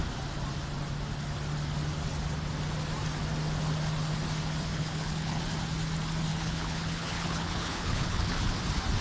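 A minibus driving through deep floodwater: its wheels churn up a constant rushing splash of water under a steady engine hum.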